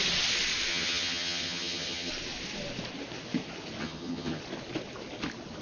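Water hitting a hot, oiled pan of pan-fried buns, hissing loudly; the sizzle fades over a few seconds and gives way to bubbling and scattered popping as the water boils around the buns.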